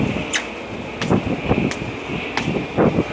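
Wind buffeting the microphone on an open ship's deck: irregular low rumbling gusts with a few short sharp clicks. Underneath runs a faint steady high whine.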